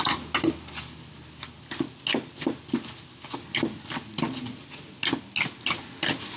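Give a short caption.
A deck of tarot cards being shuffled by hand.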